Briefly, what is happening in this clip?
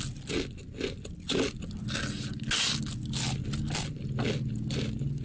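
Close-miked eating sounds.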